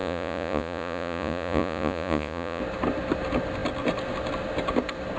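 Utility blade scratching and scraping a circuit board at a burnt trace, a run of short irregular scrapes and ticks over a steady hum. This is the copper being scratched clean so a solder jumper will make a good connection.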